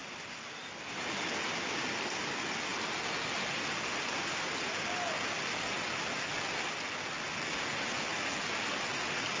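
Floodwater of a street arroyo rushing and surging around a car, with heavy rain: a steady water noise that grows louder about half a second in.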